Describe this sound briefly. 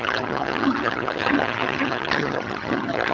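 Kayak paddling on a calm river: steady splashing and trickling of paddle water.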